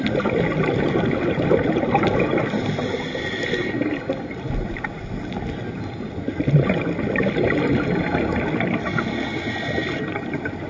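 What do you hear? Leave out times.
Muffled underwater noise picked up through a camera's waterproof housing: a steady churning rumble that swells and fades.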